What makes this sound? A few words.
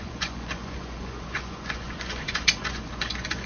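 hand tool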